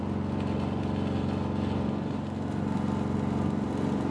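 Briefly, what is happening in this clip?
Stick-welding arc crackling and spitting over the steady drone of a small engine.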